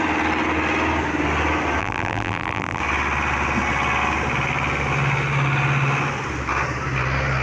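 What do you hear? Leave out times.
Diesel farm tractor running under load as it hauls a heavily loaded sugarcane trailer past.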